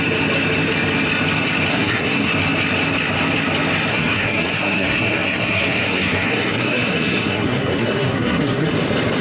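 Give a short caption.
Two-colour printing tissue napkin making machine running.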